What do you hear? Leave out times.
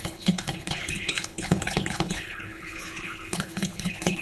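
Metal hand whisk stirring thick cake batter and flour in a glass bowl: quick, uneven runs of clinks and scrapes against the glass, with short pauses between them.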